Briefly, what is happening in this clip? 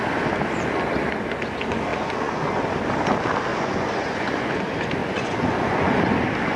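EMD GP38-2 diesel-electric locomotive running as it slowly moves a loaded gondola along the track: a steady, dense engine and rolling noise with scattered faint clicks.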